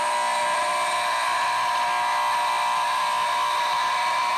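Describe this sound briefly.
Building fire alarm sounding continuously: a steady, unbroken high ringing made of several fixed tones, with no pauses.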